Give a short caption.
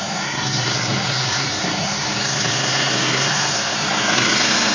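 Small engine of a towable mini backhoe running continuously, its pitch stepping up and down as the machine is worked.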